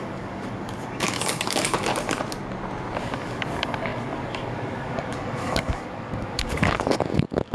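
Handling noise as kitchen things and the handheld camera are moved about: rustling and crackling, thickest about a second in, with several sharp knocks near the end.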